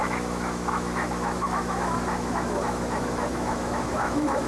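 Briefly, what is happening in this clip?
A Rottweiler panting softly, over faint background voices and a steady low hum.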